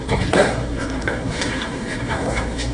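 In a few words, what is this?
room tone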